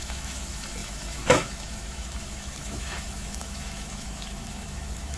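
Sliced onions, green chillies and panch phoron sizzling steadily in hot oil in a steel pot, with one sharp knock about one and a half seconds in.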